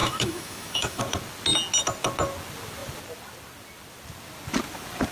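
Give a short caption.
Light metallic clicks and clinks of a tractor front wheel bearing being fitted by hand onto its steel stub axle.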